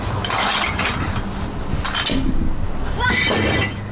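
Plastic garbage bags being lifted and dropped, with the bottles and cans inside clinking and clattering in several bursts.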